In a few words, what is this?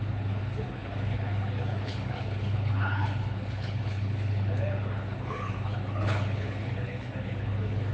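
engine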